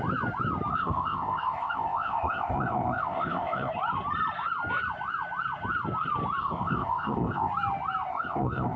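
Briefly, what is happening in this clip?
Fire engine sirens on an emergency run, heard from inside the cab.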